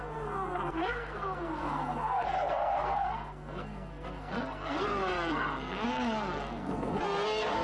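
Racing sidecar outfits' engines coming through a bend one after another at high revs. Their pitch falls in steps, dropping and jumping back up as they shift down, then climbs again as they pull away, with several engines overlapping.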